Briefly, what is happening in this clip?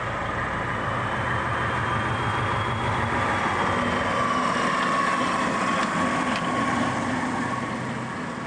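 Class 73 electro-diesel locomotive pulling away under diesel power, its engine working hard with a steady drone.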